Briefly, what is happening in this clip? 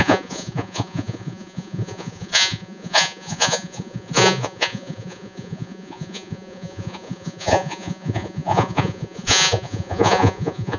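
Metal parts of an electric iron being unscrewed, pried apart and handled on a workbench: irregular sharp clicks and knocks, with a few short clattering scrapes.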